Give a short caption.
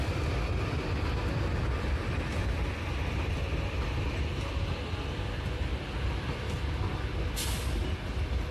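Doon Express passenger train pulling slowly into the platform: a steady rumble of wheels on rail.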